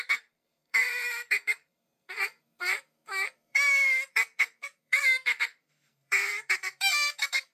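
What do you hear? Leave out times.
Basin Calls HalfPint modified double-reed duck call blown in teal calling: runs of short, high-pitched quacks in quick succession, broken by brief pauses between phrases.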